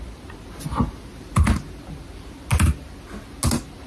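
Computer keyboard keys pressed a few times: four separate clicks about a second apart, the first faint, the others quick double ticks.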